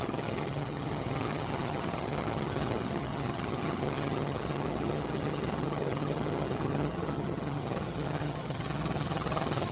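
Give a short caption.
MV-22 Osprey tiltrotor in helicopter mode hovering low over a ship's flight deck to land: loud, steady rotor and turboshaft engine noise.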